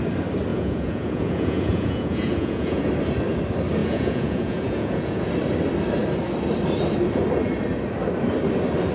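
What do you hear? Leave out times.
Freight cars of a mixed freight train rolling past: steady wheel-on-rail clatter with a thin high squeal at times.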